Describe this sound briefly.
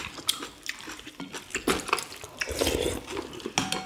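Eating sounds from several people at a table: chewing boiled chicken, sipping broth, and spoons and chopsticks clicking against ceramic bowls in many short clicks, with a few louder noises spread through.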